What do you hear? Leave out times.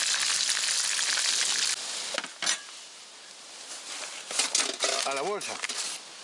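Small whole fish deep-frying in hot oil in a disco pan over a wood fire: a steady, dense sizzle of bubbling oil.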